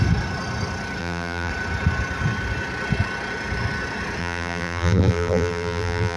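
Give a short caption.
Mack LR automated side-loader garbage truck running at the curb while its hydraulic arm lifts a trash cart, empties it into the hopper and sets it back down. Under the steady engine and hydraulic hum come a series of knocks and bangs.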